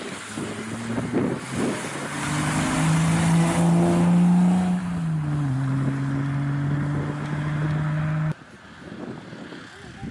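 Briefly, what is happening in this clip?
Historic rally cars accelerating hard past, one after another, each engine note climbing and dropping back in steps as it shifts up through the gears.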